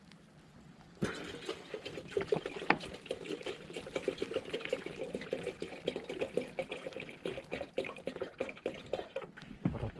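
Water pouring and splashing, a steady crackly splashing that starts suddenly about a second in and stops suddenly near the end, lasting about eight seconds.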